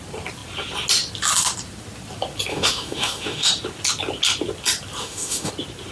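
Someone biting and chewing fried seafood held in the hand: faint, irregular crisp crunches and clicks, with one sharper click near the end.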